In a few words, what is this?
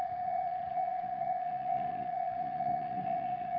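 crossing bell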